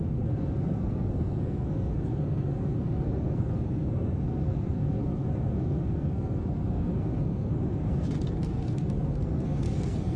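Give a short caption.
Steady low roar inside a jet airliner's cabin: engine and airflow noise heard from a passenger seat.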